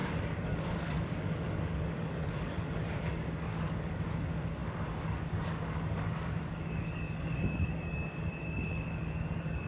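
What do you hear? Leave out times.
Intermodal freight train rolling away past a grade crossing: a steady low rumble of the train.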